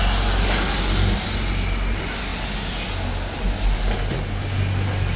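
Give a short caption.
City street ambience.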